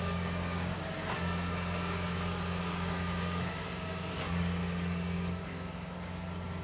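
Diesel engine of a crawler rice combine harvester running under load as the machine tracks through deep mud, with a steady low drone that swells and eases every second or two.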